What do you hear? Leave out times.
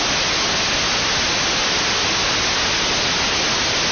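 75-tonne-class kerosene–liquid-oxygen rocket engine in steady hot-fire: a loud, unbroken rush of noise, strongest high up, holding the same level throughout with no change in pitch.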